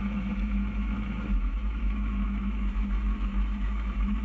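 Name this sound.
motorcycle engine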